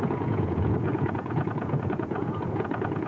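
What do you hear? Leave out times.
Wooden roller coaster train being hauled up the lift hill, its chain lift and anti-rollback ratchet clattering in a steady rapid run of clicks.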